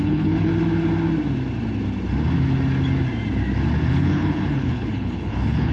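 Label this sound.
wheel loader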